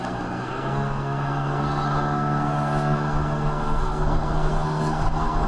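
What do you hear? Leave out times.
Motorboat engine running out on the river, growing steadily louder as it comes closer.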